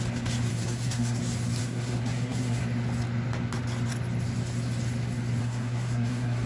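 A small foam ink-blending tool rubbing and dabbing on paper in short, irregular strokes as ink is worked into the page edges, over a steady low hum.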